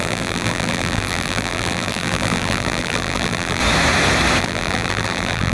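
Ocean surf washing steadily over a rocky shoreline, with wind buffeting the microphone in a few low bumps near the end.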